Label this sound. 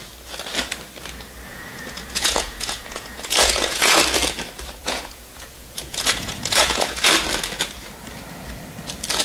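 card pack wrapper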